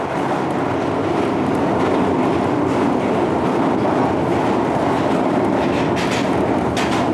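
Iyotetsu suburban-line electric train running at speed, heard from inside the car: a steady rolling rumble of wheels on rail, with a few sharp clacks near the end.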